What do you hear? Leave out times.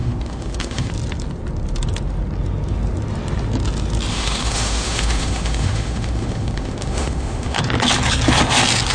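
Rustling and crinkling of hands picking small candy sprinkles and raisins out of aluminium foil trays and dropping them onto a glued pumpkin.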